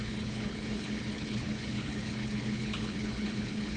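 Breaded zucchini slices frying in oil in a tall stockpot, a weak, steady sizzle over a constant low hum, with one light click about three seconds in.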